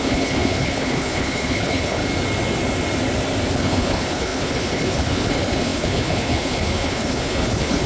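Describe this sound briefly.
Water jets spraying steadily onto a stainless-steel chain-conveyor washing line, with a low machine hum underneath. The noise is loud and unbroken.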